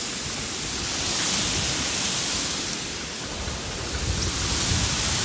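Steady hiss of a pressurised crop-spray nozzle throwing a fine mist, with an uneven low rumble underneath that swells about four to five seconds in.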